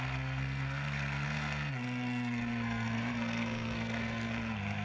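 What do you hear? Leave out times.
A vehicle engine running steadily, its pitch shifting in small steps.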